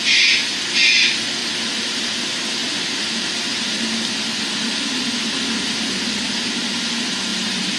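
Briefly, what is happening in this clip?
Steady high hiss.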